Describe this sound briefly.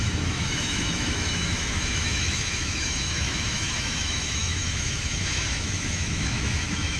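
Double-stack container train's steel wheels running on the rail as the well cars pass, a steady low rumble under a loud high-pitched squeal from wheel-on-rail friction. The squeal fades briefly a few times and comes back.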